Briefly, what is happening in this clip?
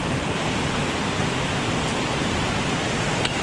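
Rushing whitewater of a fast creek pouring below a dam, a steady even noise.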